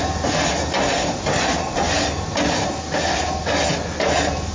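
Grate of a hot gas grill being scraped clean, a series of short scrapes and clicks about twice a second.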